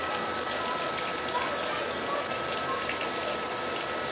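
Steady rush of water pouring and splashing into a pool, with a faint steady high tone underneath.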